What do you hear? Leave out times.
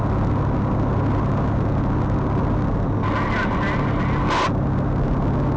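Loud, steady engine and road noise from vehicles at highway speed, broken by horn blasts.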